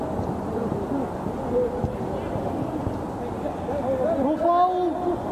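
Distant shouts and calls from players on a football pitch over a steady hiss of outdoor ambience, with a louder, drawn-out shout near the end.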